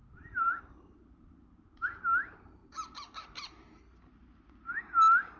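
Baby parrot giving three short, squeaky calls that dip and rise in pitch, the begging calls of a hand-fed chick taking food from a spoon. Halfway through there is a quick run of four short, sharper sounds, and the last call is the loudest.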